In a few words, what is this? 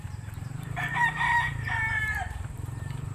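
spear gun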